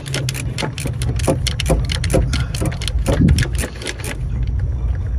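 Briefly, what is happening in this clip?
Hand wrench working the rear alternator bolt in a cramped engine bay: a steady run of small metallic clicks and clinks.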